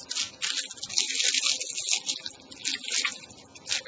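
Handling sounds of a small plastic bag being rummaged through: a series of faint, irregular crinkles and rustles.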